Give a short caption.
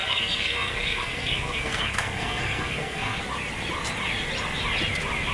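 Dawn ambience of many small birds chirping.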